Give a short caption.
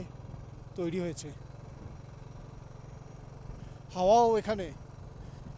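Motorcycle engine running at a steady cruising pace under the rider, a low even hum, with brief bursts of a man's voice on top.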